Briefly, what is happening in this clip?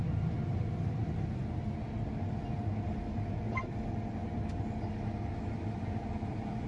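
Combine harvester running steadily while cutting soybeans: a constant low drone with a steady whine over it.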